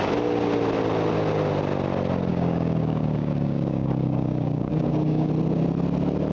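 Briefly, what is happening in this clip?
Ducati Monster 1100 EVO's air-cooled V-twin engine at full riding pace.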